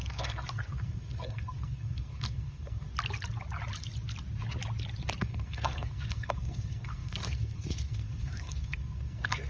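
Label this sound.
water splashing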